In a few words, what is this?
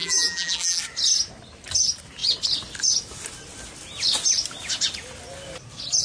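bird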